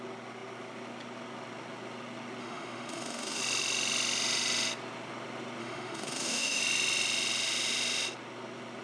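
Wood lathe motor running with a steady hum while a skew chisel cuts decorative rings into a spinning mahogany blank. There are two spells of hissing cutting noise, each about two seconds long, starting about two and a half and five and a half seconds in, and each louder than the motor.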